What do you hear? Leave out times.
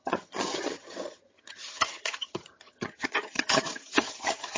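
Cellophane shrink-wrap on sealed trading-card boxes crinkling and rustling in short, irregular bursts as the boxes are handled.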